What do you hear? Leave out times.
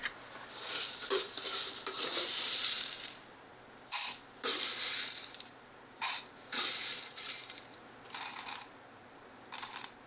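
Dry burdock seeds poured and spooned into a plastic cup on a scale, heard as short rattling bursts with sharp clinks of a metal spoon.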